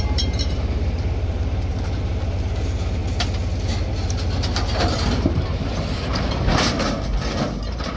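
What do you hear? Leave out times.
Heavy crane truck's engine running steadily under load as its cable hoists an overturned ZIL-130 truck back onto its wheels.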